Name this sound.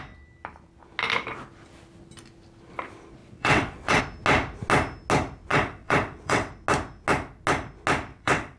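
blacksmith hammering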